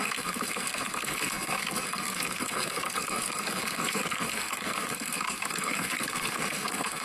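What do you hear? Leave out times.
Wood fire in a fireplace crackling: a dense, steady patter of small pops and snaps from burning logs.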